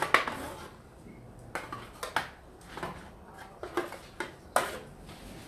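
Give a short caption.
Metal kitchen tongs clacking and scraping against a disposable aluminium foil loaf tray as a meatloaf is turned in it: irregular clicks and scrapes.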